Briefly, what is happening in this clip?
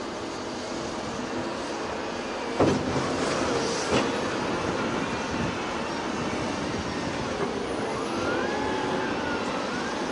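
Heavy diesel earthmoving machinery running steadily.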